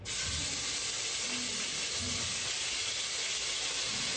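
A steady, loud hiss that starts abruptly about a quarter second in.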